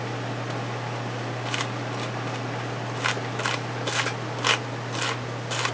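Fingers rubbing paint across a paper journal page: a string of short swishing strokes, about two a second, over a steady low hum.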